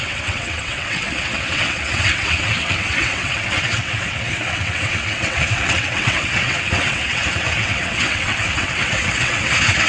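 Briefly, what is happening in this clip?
John Deere 5210 tractor's diesel engine running steadily under load while its rotavator churns dry, cloddy soil, growing steadily louder as it comes closer.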